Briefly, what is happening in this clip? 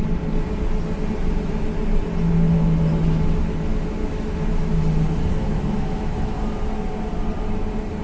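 Cabin noise inside a SVARZ-MAZ-6275 trolleybus under way: deep road rumble and the hum and whine of the electric drive.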